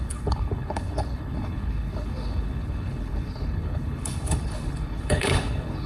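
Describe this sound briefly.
Small handling sounds from working on a mini kite by hand: light rustles and ticks of plastic and paper.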